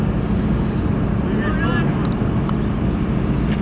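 Heavy truck engine idling steadily, with a short hiss of air brakes about half a second in.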